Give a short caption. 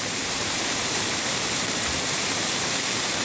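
Steady heavy rain, a dense even hiss with no other sound standing out.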